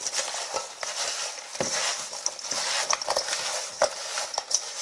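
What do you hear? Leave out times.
Sliced quince and granulated sugar being tossed together by hand in a stainless steel bowl: a continuous gritty rustle and crunch of sugar and fruit slices, with small knocks against the bowl.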